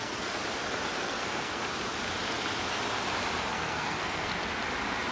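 Steady, even hiss of outdoor background noise with a faint low hum underneath.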